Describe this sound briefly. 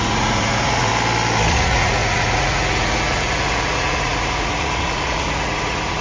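Tractor diesel engine working hard under load as its rear wheels spin in deep mud.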